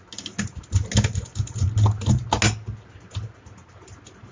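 Irregular small clicks and taps of a screwdriver working on the terminal screw of a plastic switch board as a wire is fastened in, with one sharper click about two and a half seconds in.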